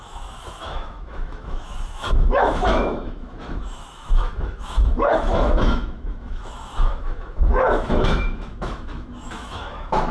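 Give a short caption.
Shin kicks landing on a 60 kg Everlast heavy bag.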